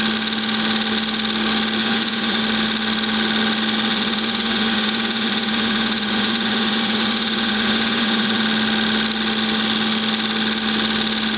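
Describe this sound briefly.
Film projector running: a steady mechanical whir with a constant motor hum, unchanging throughout.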